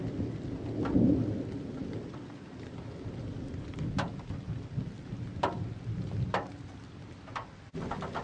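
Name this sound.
thunder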